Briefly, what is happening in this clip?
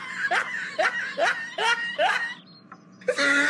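A man laughing hard in three bouts of rapid, repeated ha-ha pulses.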